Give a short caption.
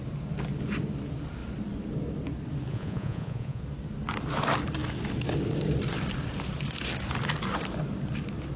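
A small fire of burning tissues under a pile of thin, iced-over twigs.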